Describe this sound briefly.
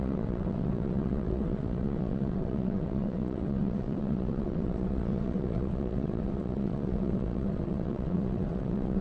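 Steady low hum inside a car's cabin from its engine idling while stopped at a light, with the wash of cross traffic passing outside.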